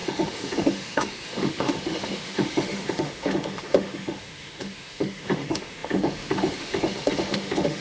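Wooden dal masher churning and mashing cooked moong dal and green peas in an aluminium pressure cooker: quick, irregular knocks of wood against the pot's bottom and sides along with wet stirring. The knocking eases off for about a second halfway through.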